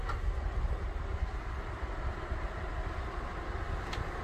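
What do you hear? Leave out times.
Wind buffeting the phone's microphone: a steady low rumble with uneven gusts.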